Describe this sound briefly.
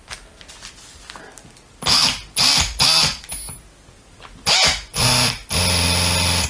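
Bosch GSB 18V EC cordless brushless combi drill's motor and gearbox running in short trigger bursts.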